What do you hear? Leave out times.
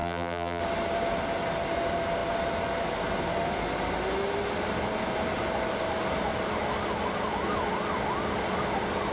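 Interior noise of a US Army Humvee on the move: the V8 diesel engine and drivetrain running under a steady rush of road and tyre noise.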